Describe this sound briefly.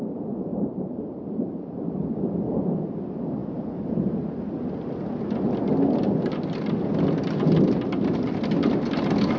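Thunderstorm: thunder rumbling under heavy rain.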